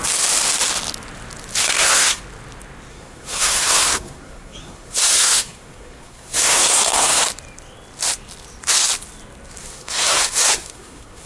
Shoes dragging on gravel OWI
shoes dragging on gravel
dragging, gravel, shoes